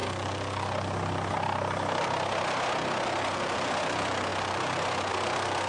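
ASILVA DFR4-550s drum chipper running while its chain infeed conveyor carries wooden boards into the toothed feed roller to be chipped. The noise is loud and steady, with a low hum underneath.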